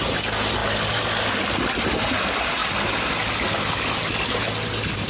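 Water streaming and trickling off a small aluminium fishing boat and its trailer as they are hauled up a boat ramp out of the water, with a faint low engine hum underneath.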